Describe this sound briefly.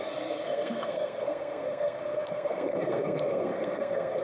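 Scuba diver breathing through a regulator underwater.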